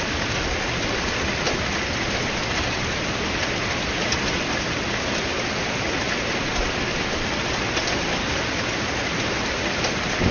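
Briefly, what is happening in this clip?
Heavy rain falling steadily.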